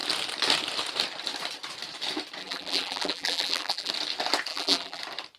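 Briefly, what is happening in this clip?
Plastic snack packets crinkling and rustling as they are handled and opened, with crunchy crisps being chewed.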